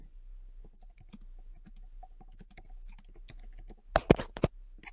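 Typing on a computer keyboard: a run of light key clicks, with a few louder clicks about four seconds in.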